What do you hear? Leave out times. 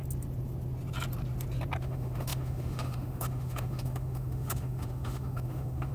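Small clicks, taps and scrapes of a screwdriver and metal parts as a brass cuckoo clock movement is fitted and screwed into its wooden case.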